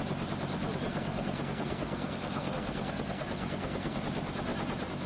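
Robinson R44 helicopter running on the ground: its piston engine and two-blade main rotor make a steady, loud drone with a rapid, even beat.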